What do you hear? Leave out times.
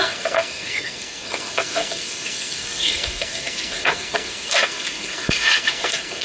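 Knife clicking and scraping on a wooden cutting board in scattered light strokes.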